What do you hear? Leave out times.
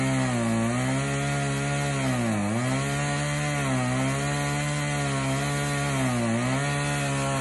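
Chainsaw running hard while cutting into a tree trunk, its pitch sagging each time the chain bites into the wood under load.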